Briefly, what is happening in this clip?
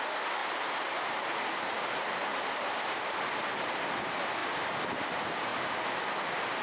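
Heavy rain pouring down in a steady, loud downpour.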